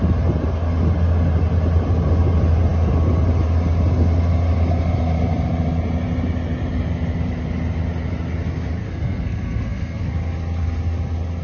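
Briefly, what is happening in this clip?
Versatile 620 DT tracked tractor's 15-litre Cummins diesel running steadily under load while pulling an air seeder, a continuous low drone that swells a little as the machine passes close.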